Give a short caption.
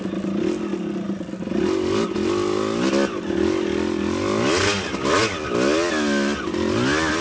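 Dirt bike engines revving up and down over and over while a bike climbs a rough rocky trail, with knocks and clatter from the wheels on the rock.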